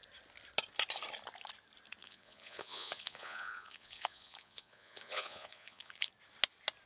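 A metal spoon clinking and scraping against a metal bowl as thick curry is stirred and scooped, with wet squelching of the gravy between several sharp clinks.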